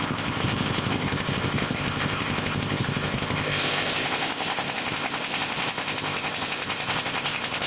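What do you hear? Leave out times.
Dongfeng diesel engine running steadily, driving a circular sawmill blade.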